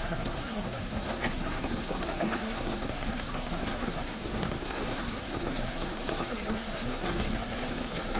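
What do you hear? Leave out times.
Pot of liquid boiling on the stove: faint, steady bubbling with small crackles.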